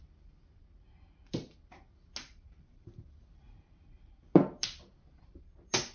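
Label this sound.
mahjong tiles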